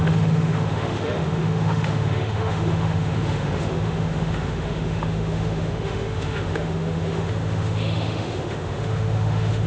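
A boat engine running steadily with a low hum, with voices mixed in.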